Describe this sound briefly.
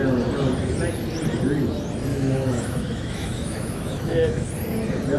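Electric RC touring cars racing on an indoor carpet track: many high-pitched motor whines rising and falling as the cars accelerate and brake, over a steady hall rumble and voices in the background.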